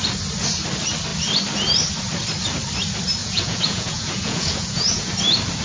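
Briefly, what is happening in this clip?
Steady, rapidly pulsing high-pitched insect trill, with short rising chirps from perched bee-eaters calling again and again.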